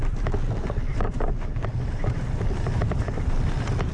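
Mountain bike descending a rough dirt trail at speed: wind buffeting the microphone over a constant clatter of short knocks and rattles from the bike and its tyres on the bumpy ground.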